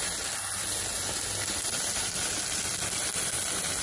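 Mustard-greens saag frying in desi ghee in a cast-iron skillet: a steady sizzle, with a few faint ticks about three seconds in.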